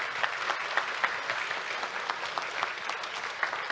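Audience applauding, many hands clapping at once; the applause begins to thin out near the end.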